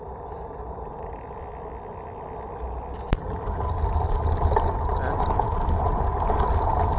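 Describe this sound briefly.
Wind buffeting the microphone and tyre noise from a bicycle rolling downhill.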